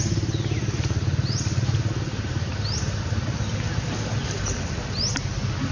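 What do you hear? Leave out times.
Outdoor forest ambience.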